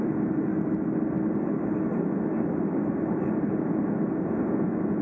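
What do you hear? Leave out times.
Steady jet-engine and airflow noise of an Airbus A330 in the climb after takeoff, heard from inside the cabin.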